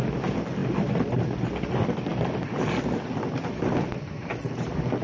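Plastic ball-pit balls and a plastic kiddie pool rattling and rustling continuously as golden retriever puppies and an adult dog clamber through them, a dense stream of small clicks and scuffs.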